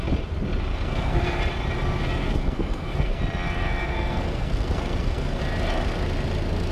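Freightliner dump truck's diesel engine running as the truck reverses slowly up to an asphalt paver, under a heavy, uneven rumble of wind buffeting the microphone.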